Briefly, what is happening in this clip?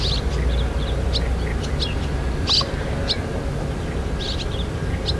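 Swallows chirping in flight: many short, separate high chirps scattered throughout, over a steady low background rumble.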